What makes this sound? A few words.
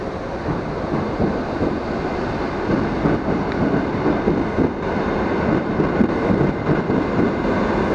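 metro train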